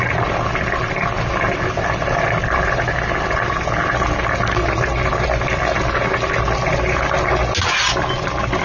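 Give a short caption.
Chicken afritada in tomato sauce simmering in a stainless steel pot, a steady bubbling.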